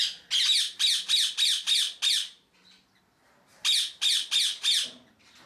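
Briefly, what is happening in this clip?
Cloncurry parrots, a subspecies of Australian ringneck, calling in loud series of rapid sharp squawks, several series separated by pauses.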